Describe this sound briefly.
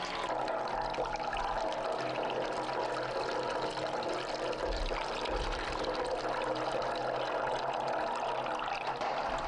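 Lemon juice wrung from a loofah strainer, streaming and splashing into a basin of juice.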